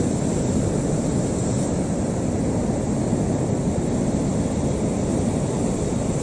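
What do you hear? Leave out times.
Steady wind and water noise off choppy open water: an even, low hiss with no bird calls standing out.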